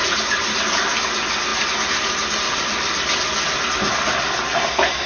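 Bathroom sink faucet running, a steady stream of water into the basin that cuts off shortly before the end.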